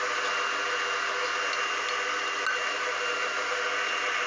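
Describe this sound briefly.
Electric mixer running steadily with a constant motor hum, beating cake batter as flour is added.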